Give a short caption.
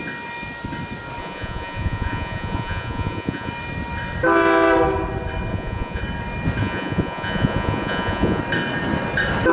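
A railroad crossing bell rings steadily while a locomotive's air horn sounds a chord.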